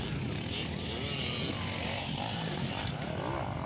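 Several motocross dirt bike engines revving on the track, their pitch rising and falling repeatedly as they accelerate.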